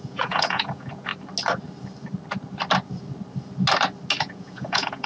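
Computer keyboard keys and mouse buttons clicked in short, irregular clusters.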